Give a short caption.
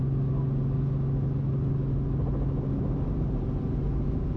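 Robinson R44 helicopter's piston engine and rotors running at flight power, heard from inside the cabin as a loud, steady drone with a strong low hum, as the helicopter lifts off and climbs out.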